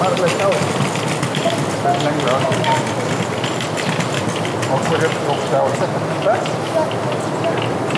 Neringos Lighthouse, Lithuania - Lighthouse
Recordist: Saso Puckovski. The recorder was placed about 20m to the right of the lighthouse on the ventilation unit. Other sounds include random tourists passing, frogs in the distance. Calm weather, light wind, sunny day. Recorded with ZOOM H2N Handy Recorder, surround mode.